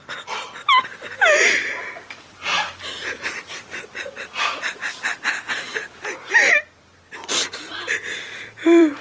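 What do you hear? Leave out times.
A man gasping, panting and crying out in short yelps, breaking into laughter, in the cold shock of having just been drenched with a pot of ice water.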